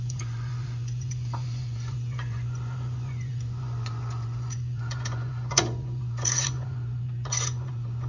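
A wrench tightening the brake-line bolt into a disc brake caliper, giving a few short metallic clicks and clatters in the second half, over a steady low hum.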